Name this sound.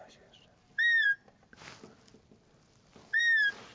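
game call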